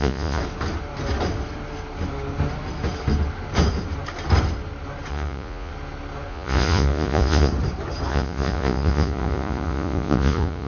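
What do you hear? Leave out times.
Garbage truck at work: diesel engine running under a stream of metal clanks and bangs in bursts, with high metallic squeals over some of them.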